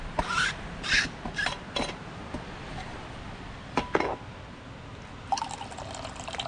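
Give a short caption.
Stainless steel vacuum flask being unscrewed, with a few short scrapes and clicks from the lid.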